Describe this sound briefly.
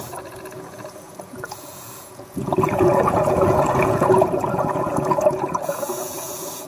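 A scuba diver's regulator underwater.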